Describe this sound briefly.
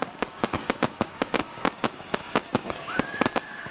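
Fireworks display firing in quick succession: a dense run of bangs and crackles from aerial shells and ground-launched mines.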